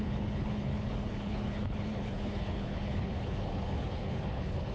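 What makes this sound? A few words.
motorcycle engine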